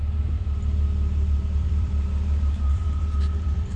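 Jeep Cherokee XJ engine idling with the snow plow mounted: a steady low rumble.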